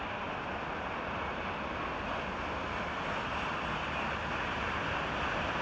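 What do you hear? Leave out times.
2TE10UK twin-section freight diesel locomotive's two-stroke diesel engines running as it hauls a train of tank cars, together with the rumble of wheels on the rails. The sound grows steadily louder as the train approaches and passes.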